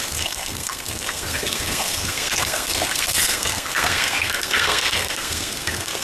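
Water sloshing and splashing in a galvanized metal tub as a person in a down jacket moves around in it, with dribbling and dripping water and small irregular splashes that swell a few times.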